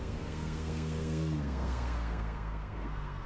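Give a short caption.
Wind rushing over the microphone during a bicycle ride, with a motor vehicle's engine humming steadily close by.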